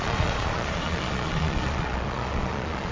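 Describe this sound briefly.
Steady roar of a Boeing 787's jet engines as it rolls along a wet runway, mixed with the hiss of rain and spray. Wind buffets the microphone in a few low thumps.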